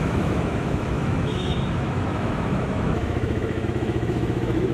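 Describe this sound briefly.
Road traffic noise.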